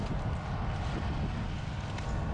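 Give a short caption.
Wind buffeting the microphone: a loud, steady, flickering low rumble.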